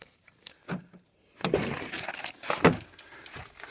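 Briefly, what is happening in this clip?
Irregular crunching of snow underfoot and against a snow-covered car.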